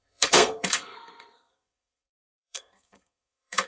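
Hand staple gun firing staples into a painted craft block: a sharp loud snap about half a second in and a second snap just after, then two soft clicks near the end.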